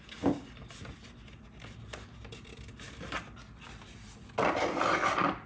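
Cardstock rubbing and scraping under the fingers as a folded paper box is pressed together and handled, loudest for about a second near the end, with a single soft tap early on.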